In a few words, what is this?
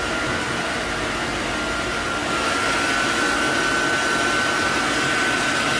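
hair dryer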